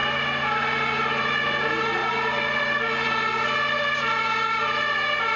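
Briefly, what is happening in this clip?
Fire engines' two-tone sirens, more than one sounding at once out of step, over a steady low engine drone.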